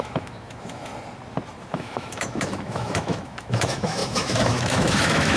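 Club Car golf cart climbing aluminum folding loading ramps into a pickup bed: scattered clicks and clanks of the tires on the aluminum ramps. A low motor hum builds over the last two seconds, and a loud knock comes near the end as the front wheels reach the bed.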